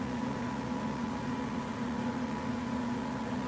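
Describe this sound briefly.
Steady hum with a constant pitch and a faint higher whine, over an even hiss; nothing changes throughout.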